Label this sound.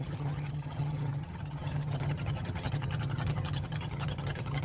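truck engine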